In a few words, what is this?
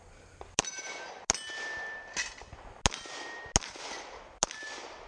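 pistol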